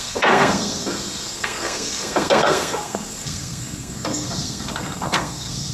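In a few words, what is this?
tractor engine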